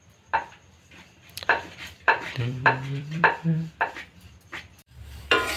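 A kitchen knife knocking and scraping on a stone board as rolled dough is cut, a string of sharp knocks, with a short low hum about two and a half seconds in. Near the end, a paratha frying in oil in a pan sizzles briefly.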